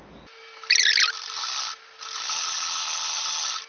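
Usha sewing machine stitching elastic onto a fleece waistband. A short squeaky run comes about a second in, then a steady run of about a second and a half that stops shortly before the end.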